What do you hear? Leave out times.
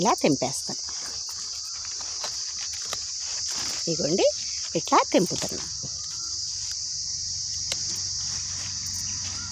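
A steady, high-pitched insect chorus.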